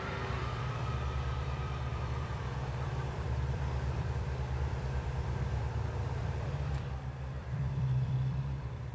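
Ferrari J50's twin-turbo V8 running at low revs as the car creeps along at walking pace, with two brief rises in the engine note near the end.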